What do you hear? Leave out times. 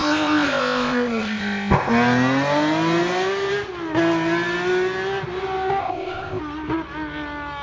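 Rally car engines revving hard and changing gear. The first car is quieter.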